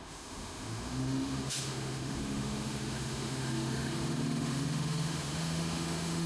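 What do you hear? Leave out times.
CrossCountry Class 170 Turbostar diesel multiple unit drawing into the platform, the drone of its underfloor diesel engines growing steadily louder as it approaches.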